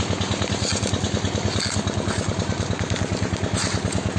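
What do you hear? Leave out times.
Small homemade diesel engine running steadily with a fast, even beat of firing pulses, driving a bore-well water pump. A few sharp clicks sound over it.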